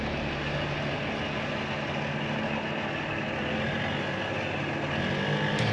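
Golf cart driving on a gravel road: a steady rush of tyre and road noise mixed with wind buffeting the microphone.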